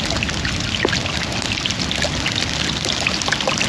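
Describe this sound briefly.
Rain falling.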